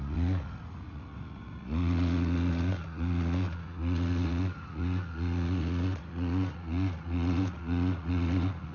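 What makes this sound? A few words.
brush cutter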